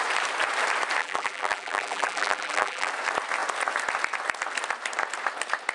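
Audience applauding: many people clapping steadily, dying down near the end.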